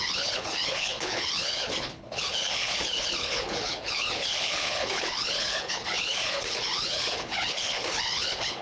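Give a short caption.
1980s Tandy radio-controlled toy truck's small electric motor and gearbox whining, the pitch rising and falling over and over as the truck speeds up and slows.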